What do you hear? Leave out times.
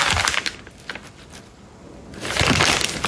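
A few faint light clicks.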